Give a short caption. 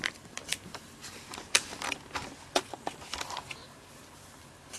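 Close handling sounds while newborn kittens are bottle-fed: tissue paper crinkling, with scattered small clicks and taps.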